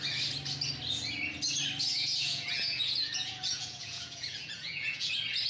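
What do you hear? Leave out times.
Many caged small parrots chirping and squawking together, a dense, continuous chatter of short high calls.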